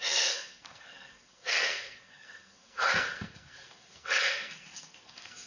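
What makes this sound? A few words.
breathing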